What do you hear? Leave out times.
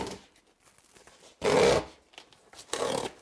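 Packing tape ripped off the top of a cardboard box in three tearing pulls.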